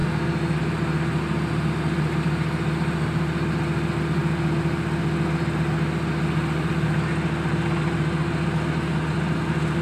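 Engine of a horizontal directional drilling rig running steadily, a constant low hum that holds the same pitch throughout.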